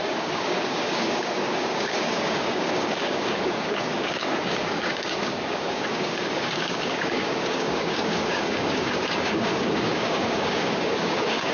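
Ocean surf washing steadily, with scattered light clicks and scrapes over it.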